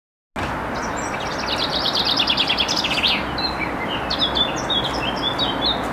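Songbirds singing over a steady outdoor background hum: a fast run of repeated high notes from about one and a half seconds in, then scattered separate chirps near the end. The sound starts after a brief moment of silence.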